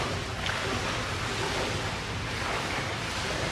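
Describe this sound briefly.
A swimmer splashing through the water with her strokes and kicks in an indoor pool.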